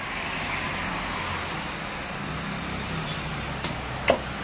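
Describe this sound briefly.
Steady road traffic noise, broken by a few sharp knocks of a knife meeting the wooden chopping block as tuna is cut.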